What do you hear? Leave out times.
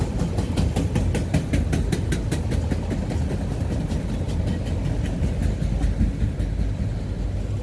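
Norfolk Southern freight train's autorack cars rolling past.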